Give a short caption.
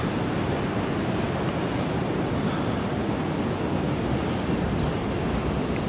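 Steady outdoor ambient noise with a few faint, short bird chirps scattered through it.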